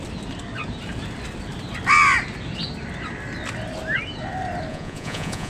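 House crows calling while feeding: one loud, harsh caw about two seconds in, then a few fainter, shorter calls later on, over a steady low background noise.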